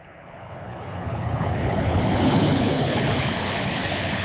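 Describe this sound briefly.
LNER InterCity 225 express, a Class 91 electric locomotive with Mark 4 coaches and driving van trailer, passing through the station at speed without stopping.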